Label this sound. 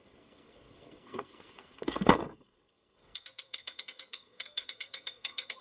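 ratchet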